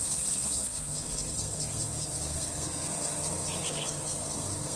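A steady, high-pitched chorus of insects trilling with a quick, even pulse, about eight or nine beats a second. A faint low hum lies underneath, and a few brief high chirps come just before four seconds in.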